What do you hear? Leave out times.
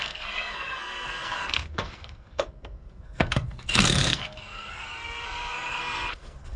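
Plastic timing-belt cover being pried off its clips on a Nissan 1.5 dCi engine.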